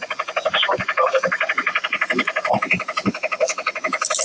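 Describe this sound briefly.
A faint steady buzzing drone.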